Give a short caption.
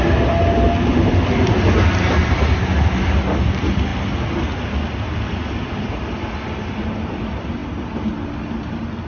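H-set electric multiple unit pulling away from the platform.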